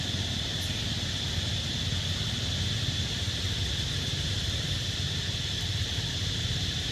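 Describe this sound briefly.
Outdoor ambience: a steady high insect drone over a low rumble.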